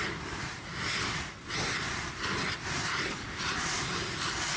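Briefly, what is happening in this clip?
Hand-held saites, cardboard tubes packed with gunpowder, hissing and spraying sparks.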